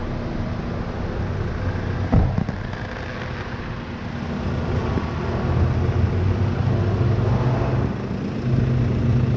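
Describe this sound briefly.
A vehicle engine idling steadily, a low rumble that swells and fades in strength.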